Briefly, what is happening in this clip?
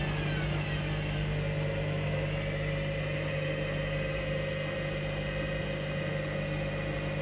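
Hoover front-loading washing machine in a suds lock, where too much foam has interrupted the spin.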